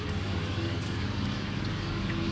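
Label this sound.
kayak paddle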